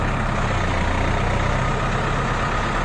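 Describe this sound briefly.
Tractor engine running steadily while the front loader works.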